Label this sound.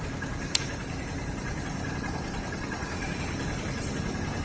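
vehicle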